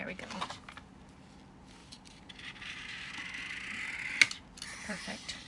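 Craft knife blade scoring a slit in a binder's thick 10-mil laminate cover: a scraping that lasts about two seconds from about halfway in and ends in one sharp click.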